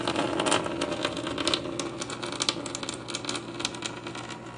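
Water poured out of a small plastic cup into a box, a dense patter of splashing that thins to a trickle and gets quieter toward the end.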